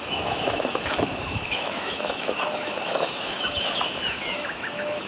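African wild dogs feeding on an impala carcass: faint tearing, chewing and bone-snapping with scattered sharp clicks, and a few short squeaky notes in the second half.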